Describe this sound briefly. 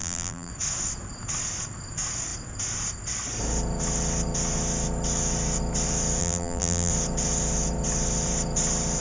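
Gravity-feed paint spray gun hissing in repeated bursts of varying length as the trigger is pulled and released. A steady high insect chirping runs underneath. A low machine hum.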